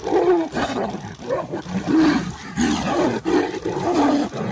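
Two tigers fighting, giving loud growls and roars one after another, several a second.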